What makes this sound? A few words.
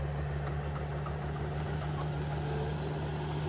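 bulldozer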